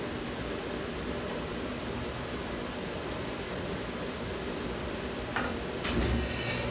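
Dust collector running: a steady rush of air drawn through the hose. About five and a half seconds in there is a knock, and a deeper rumble joins for the last two seconds.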